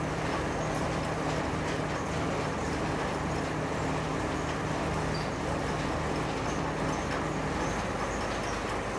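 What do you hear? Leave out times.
Sawmill machinery running with a steady loud drone and hum.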